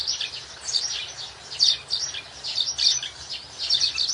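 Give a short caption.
A flock of young chicks peeping, a dense unbroken chorus of short high calls over a faint steady low hum.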